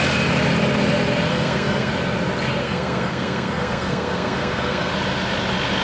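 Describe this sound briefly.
Diesel truck engine running steadily as it powers a truck-mounted hydraulic crane. A vehicle passes on the road.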